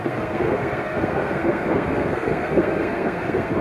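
Takisawa lathe running: a steady hum under a dense mechanical rattle that grows louder about half a second in.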